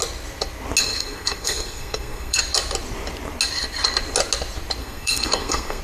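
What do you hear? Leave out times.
Hand ratchet clicking in short, irregular runs of sharp metallic ticks as bolts are tightened on a four-wheel-drive adapter housing on a TH350 automatic transmission.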